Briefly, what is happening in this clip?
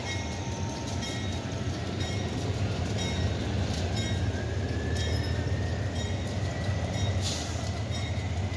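Bell of a GE-built SRT GEA-class diesel locomotive, struck repeatedly at an even pace, over the low rumble of the locomotive's diesel engine as it approaches.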